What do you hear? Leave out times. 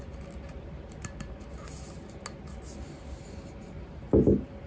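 Plastic seal and stopper of a whisky bottle being handled and peeled open.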